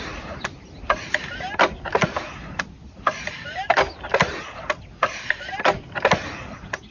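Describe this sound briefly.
Aspen/Seneca .22 PCP air rifle's built-in hand pump being worked, stroke after stroke.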